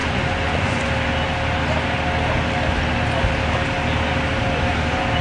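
Fire apparatus engines and pumps running steadily at the fireground: a constant mechanical drone with a steady hum in it.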